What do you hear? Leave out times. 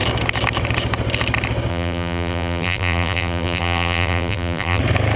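Off-road vehicle engine running while driving a dirt track.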